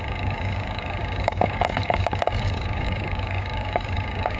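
Riding noise of a bicycle on a paved path: steady wind and road rumble on the action camera's microphone, with a quick cluster of sharp clicks and rattles about a second in and a few more near the end.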